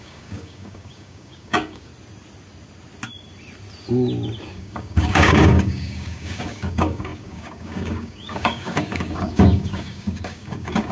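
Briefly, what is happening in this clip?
Irregular clunks, knocks and rustling of a plastic fuel pump assembly and its rubber fuel hoses being handled and fitted into the fuel tank opening.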